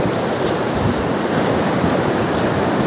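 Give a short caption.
Steady rush of river water flowing below, with a couple of faint knocks.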